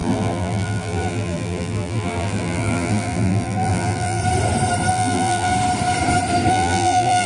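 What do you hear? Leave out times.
Hopper cars of a heavy freight train rolling past close by, the wheels rumbling and clattering on the rails.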